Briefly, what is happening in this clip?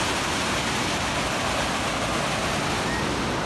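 Surf washing up on a sandy beach, a steady hiss of water over sand.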